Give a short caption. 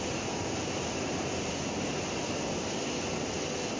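Organic fertilizer pellet production line machinery running: a loud, steady industrial din with constant humming tones underneath.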